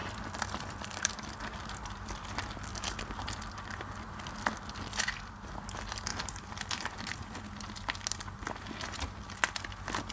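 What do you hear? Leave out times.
Rubber-gloved hands squeezing and kneading wet, mushy soap paste in a bowl.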